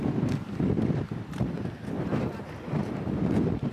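Wind buffeting the microphone: a loud, gusting low rumble that rises and falls unevenly.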